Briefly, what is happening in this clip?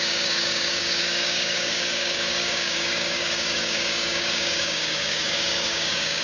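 Vacuum-driven Lego single-piston engine with a belt-driven 3D-printed twin-screw roots-style supercharger running over a steady hiss of rushing air.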